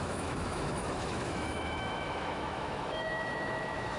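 Steady city ambience: an even low rumble of distant traffic. A few thin steady high tones come in about halfway through and shift to other pitches near the end.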